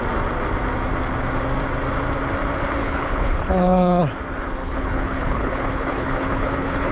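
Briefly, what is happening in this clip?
Electric bike ridden at speed.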